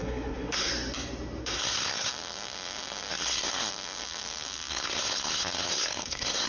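MIG welding arc from a YesWelder Firstess MP200 on 14-gauge mild steel. It strikes twice briefly about half a second in, then from about one and a half seconds in burns steadily with a continuous sizzle. The joint is being welded dirty, without cleaning, and contamination flakes off in the puddle.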